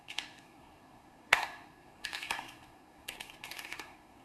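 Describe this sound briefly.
Typing on a computer keyboard: quick runs of keystrokes broken by short pauses.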